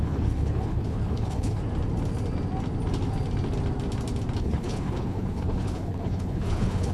Setion Xinglong Road, Taipei, Taiwan. - Bus
On the bus, 29.09.2020 13:21 Taipei/Taiwan.
Zoom iQ7, iPhone XR
29 September 2020, ~13:00